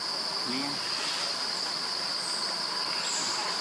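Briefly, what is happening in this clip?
Steady, high-pitched drone of insects calling without a break.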